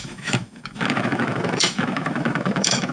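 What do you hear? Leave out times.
Wooden drumsticks rolling across a tabletop: a faint, steady rolling rumble with occasional light clicks as the sticks, not quite straight, bump along.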